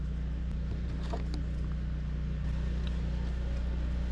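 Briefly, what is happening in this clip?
A steady low mechanical hum, engine-like.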